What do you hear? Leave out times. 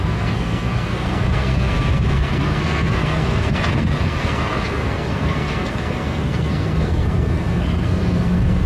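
Airbus A330 airliner on final approach, its jet engines giving a steady rumble.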